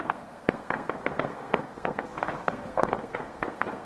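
Fireworks going off: a rapid, irregular run of sharp pops and bangs, with a heavier cluster about three seconds in.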